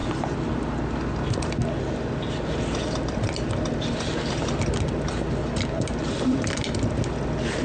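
Potato chunks sliding off a plate and dropping into simmering soup broth: faint soft plops and small splashes with scattered light clicks, over a low steady hum.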